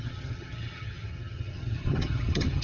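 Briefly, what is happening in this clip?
Steady low engine rumble of a combine and tractor running while the combine unloads corn into a grain cart.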